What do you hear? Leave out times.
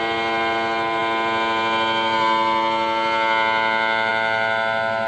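Handheld angle grinder with a cutting disc cutting into the top of a plastic barrel. It runs with a steady whine.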